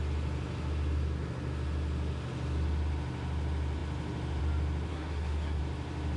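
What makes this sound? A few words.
train engine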